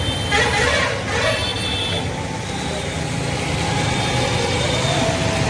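Road traffic noise: vehicle engines running steadily, with a brief hiss about a second in and a few distant horns.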